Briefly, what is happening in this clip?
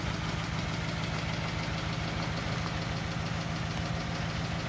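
1948 Ford F1 pickup's original 239 cubic inch flathead V8 idling with an even, regular beat.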